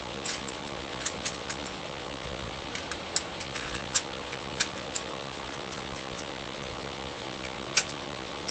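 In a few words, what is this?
rifle parts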